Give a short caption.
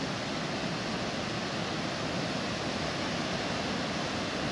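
Steady rush of water tumbling over a series of small rock cascades.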